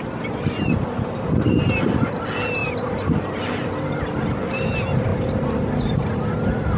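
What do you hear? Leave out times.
Many short, high bird calls in quick succession, over irregular low rumbling bumps.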